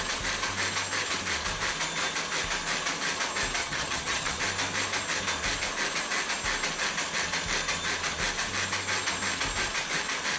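KitchenAid tilt-head stand mixer running at a steady speed, its wire whisk beating egg yolks in a glass bowl: a constant motor hum and whirr with a fast, even pulse as the whisk goes round. This is the stage of beating the yolks until they turn pale and thick.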